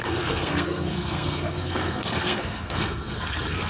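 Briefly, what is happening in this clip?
Climbing green beans being picked by hand: faint rustling of the vine leaves, with three sharp snaps as pods are pulled off their stems.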